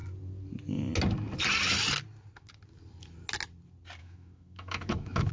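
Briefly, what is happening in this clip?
A cordless power driver with a 5.5 mm socket spins out the screws holding a factory door speaker.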